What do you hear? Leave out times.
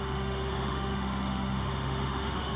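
Kubota M6040SU tractor's four-cylinder diesel engine running as the loaded tractor drives closer, growing gradually louder.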